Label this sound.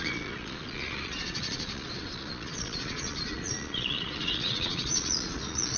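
bird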